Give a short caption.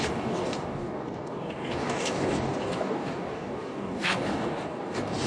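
Small waves lapping against jetty rocks: a steady watery wash.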